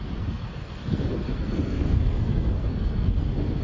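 Jet engines of a four-engined airliner running on the runway: a steady rumble with a thin high whine above it, growing louder about a second in.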